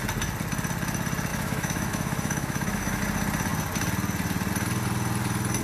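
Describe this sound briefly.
Kawashima 7 hp, 208 cc single-cylinder gasoline stationary engine running, driving a CVT torque converter belt drive.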